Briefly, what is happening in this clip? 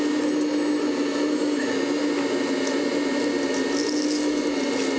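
Hydraulic pump of a 1/14-scale RC hydraulic excavator running steadily, a motor-driven whine whose pitch dips and steps slightly as the boom and bucket are worked.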